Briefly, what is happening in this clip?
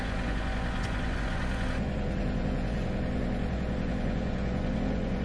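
Kubota tractor engine idling steadily.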